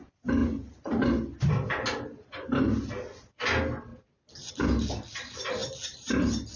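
A pig grunting in short repeated bursts. From about four and a half seconds in, a rapid high twittering joins it: barn swallow chicks begging as an adult comes to the mud nest.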